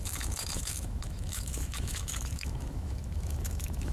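Metal fishing pliers and lure hooks clicking and scraping in irregular short clicks as a small jack (carapau) is unhooked from a stick-bait lure, stopping about three seconds in. A steady low rumble runs underneath.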